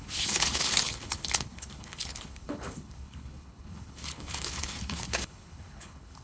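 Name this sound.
packaging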